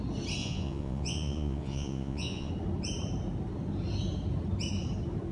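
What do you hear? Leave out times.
A bird calling over and over.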